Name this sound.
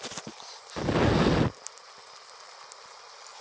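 frying steak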